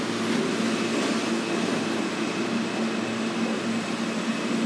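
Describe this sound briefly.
R160A-2/R160B New York City subway train pulling into the station past the platform: a steady rumble of wheels and running gear with a constant hum, and a few clicks as the wheels pass over the rail.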